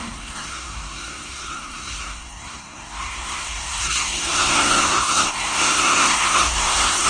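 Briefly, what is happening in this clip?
Mobula 8 micro FPV drone flying, its motors and props giving a high whine that rises and falls in pitch with the throttle.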